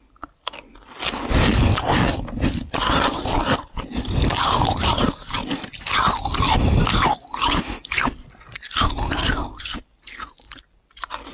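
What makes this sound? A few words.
chewing ice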